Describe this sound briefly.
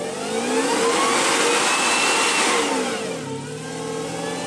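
A Chrysler doing a burnout, its engine revving hard up and down over spinning tyres.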